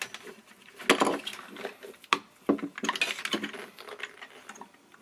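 Hands fitting a battery pack and its plug to the underside of a plastic RC toy truck: scattered plastic clicks, taps and rustling, with a few sharper clicks.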